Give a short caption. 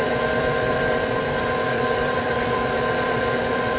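Stand mixer motor running steadily at one speed while its flat paddle beats half an egg into thick choux paste in a steel bowl: an even hum with a constant whine.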